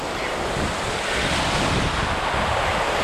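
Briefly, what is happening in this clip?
Ocean surf breaking and washing through the shallows, with wind buffeting the microphone.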